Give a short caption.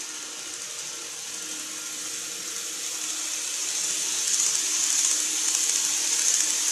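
KATO N-scale model train running on track.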